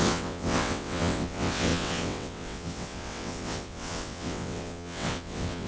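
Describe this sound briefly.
Hanging clothes, mostly denim jeans and jackets, rustling and swishing as a hand pushes through them. The swishes come in a run of soft, irregular bursts.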